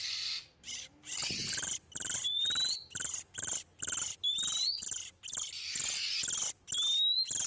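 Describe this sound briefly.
Oriental magpie-robins calling in breeding condition: dense, rapid, harsh chattering.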